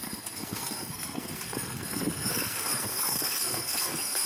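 Hoofbeats of a team of draft horses trotting on grass while pulling a wagon, with harness chains jingling. They grow louder about three seconds in as the horses pass close.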